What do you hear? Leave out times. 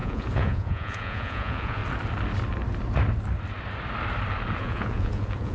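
Aerial fireworks bursting: a quick run of many bangs.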